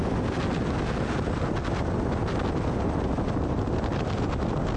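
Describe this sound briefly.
Wind rushing over the microphone of a Kawasaki Ninja ZX-10R ridden at steady highway speed, with the bike's inline-four engine running underneath at a steady pitch.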